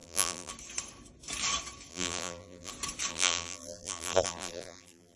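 Thin venetian blind slats clicking and rustling irregularly as they are held bent apart by hand, stopping about four and a half seconds in.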